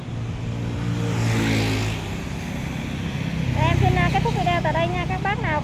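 A road vehicle passing by, its engine note falling in pitch as it goes past in the first two seconds, over a steady low hum. A man's voice comes in for the last couple of seconds.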